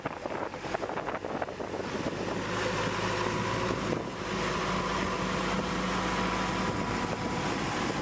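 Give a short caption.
John Deere 410E backhoe loader's turbo diesel engine running as the machine works, pushing snow with its front bucket.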